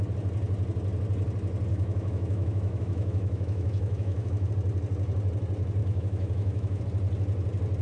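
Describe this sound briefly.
IFB TL-SDG 9.5 kg Aqua top-load washing machine spinning a wet blanket at full speed in its spin cycle: a steady low hum that holds even throughout, with no knocking or wobble.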